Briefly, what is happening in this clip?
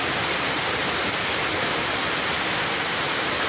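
Mountain waterfall: falling water rushing steadily at close range, an even, unbroken hiss.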